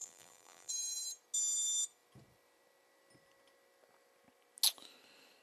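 FPV drone's brushless motors sounding the Hobbywing BLHeli_32 ESC's power-up tones as the LiPo battery is connected: three short, high beeps in the first two seconds. A short, sharp noise comes about five seconds in.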